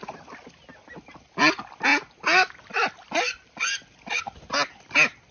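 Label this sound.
duck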